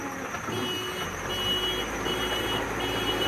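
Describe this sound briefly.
JCB backhoe loader's diesel engine running under work.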